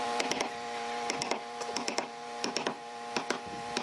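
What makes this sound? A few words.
mallet and chisel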